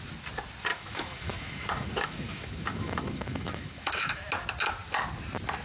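Hand screwdriver turning a screw through an anchor mount bracket into a boat deck: irregular small clicks and ticks, with a quick run of sharper clicks about four to five seconds in.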